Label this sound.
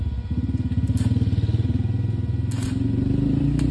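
engine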